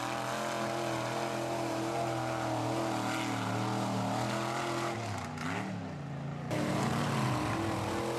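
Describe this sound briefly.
Big mud-truck engine revving up and running hard under load.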